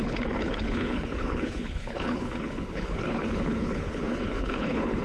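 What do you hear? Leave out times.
Mountain bike riding down a rough trail: a steady rush of wind on the microphone and tyre noise.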